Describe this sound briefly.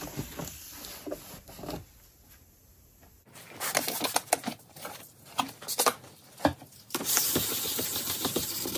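Wet sandpaper rubbed by hand in small circles over a Code 3 XS8000 lightbar's clear plastic strobe dome: an irregular, scratchy rubbing.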